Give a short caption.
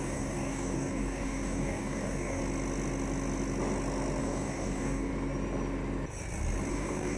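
Isuzu Elf drill truck's engine running steadily while the hydraulic crane boom and auger are raised and lowered.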